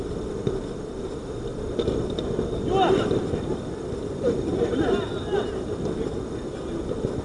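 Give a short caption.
Distant shouts and calls of players during a small-sided football match, over a steady low background rumble.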